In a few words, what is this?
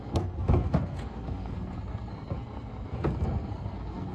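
garbage truck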